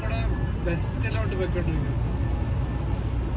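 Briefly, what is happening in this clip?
Steady low rumble of a car's road and engine noise, heard inside the cabin at highway speed.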